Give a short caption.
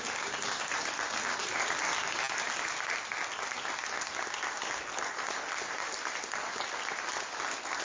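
An audience applauding.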